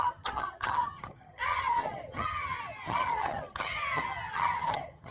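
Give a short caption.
A squad of girls shouting a cheer in unison.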